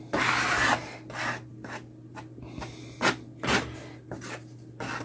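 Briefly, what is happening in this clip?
Hardboard and wood pieces sliding and rubbing over a workbench covered in plastic film, in several short swishes, with a few light taps and clicks as pieces are picked up and set down.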